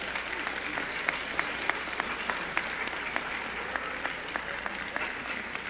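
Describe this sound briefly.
An audience applauding with scattered hand clapping.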